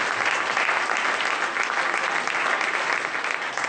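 Audience applauding, the claps thinning out near the end.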